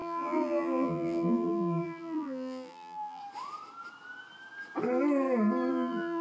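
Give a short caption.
Alaskan Malamutes howling.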